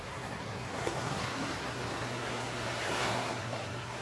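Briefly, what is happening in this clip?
Gulf of Mexico surf washing onto the beach in gentle swells, with wind on the microphone and a faint steady low hum underneath.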